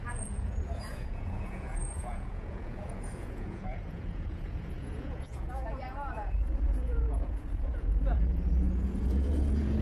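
Busy outdoor market ambience: scattered voices of passers-by over a low rumble that swells in the second half.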